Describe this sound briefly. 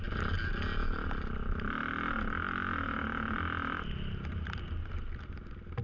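Dirt bike engine revving up and easing off again and again as the rider works the throttle over rough ground, with a few sharp knocks from the bike.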